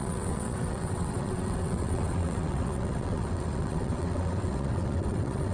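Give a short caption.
Helicopter rotor and turbine engine running steadily, heard from aboard the helicopter: a rapid chop of the rotor blades under a high steady whine.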